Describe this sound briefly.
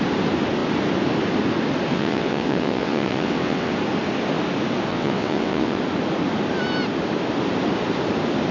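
Steady rushing water, an even unbroken wash without clear surges.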